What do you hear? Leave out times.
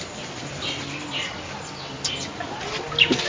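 Chickens clucking faintly, with a few short, sharp clicks scattered through.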